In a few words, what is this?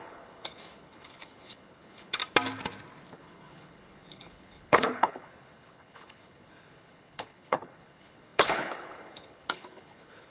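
wood boards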